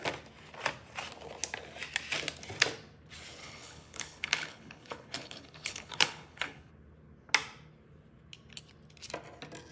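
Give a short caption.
Stiff clear plastic blister packaging being handled and opened to take out a set of knives.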